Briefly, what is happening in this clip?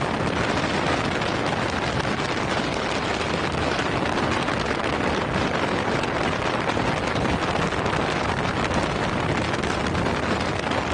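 Wind rushing over a motorcycle-mounted camera's microphone while riding.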